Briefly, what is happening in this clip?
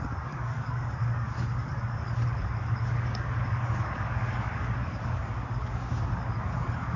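Outdoor ambience: faint insects chirping in a steady, evenly pulsing high trill over a constant low hum.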